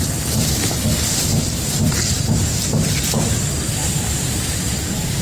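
Footsteps walking over grass and a dirt path, about two steps a second, over a steady high hiss of insects.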